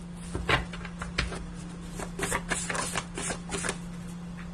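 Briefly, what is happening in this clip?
Tarot cards being handled and shuffled on a table: scattered clicks and short rattling runs of cards.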